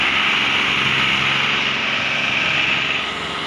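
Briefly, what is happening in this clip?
Mahindra 265 DI tractor's three-cylinder diesel engine running under load, hauling a loaded sugarcane trailer through wet mud. The engine note shifts up and down in pitch several times.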